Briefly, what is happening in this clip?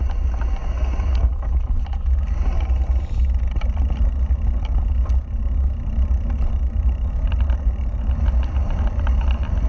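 Wind rumbling steadily across an action camera's microphone on a fast mountain-bike descent of a dirt trail, with frequent rattles and knocks from the bike jolting over rough ground.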